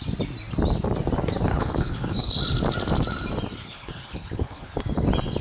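Small birds chirping, with one loud downslurred call nearly two and a half seconds in, over soft knocks and rustling close by.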